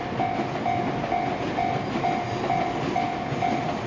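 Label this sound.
level crossing bell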